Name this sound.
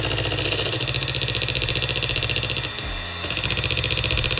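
hand mixer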